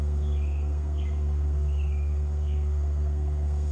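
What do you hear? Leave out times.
A recorded muscle-car engine sound ('USB Muscle Car Rev') playing through the Tesla Model Y's Boombox external speaker.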